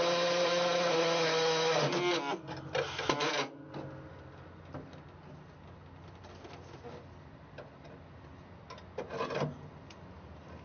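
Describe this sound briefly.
Pneumatic body saw running and cutting sheet steel, a steady hum with air hiss, in two runs.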